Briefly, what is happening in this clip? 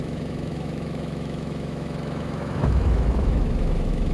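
Boat engine idling steadily.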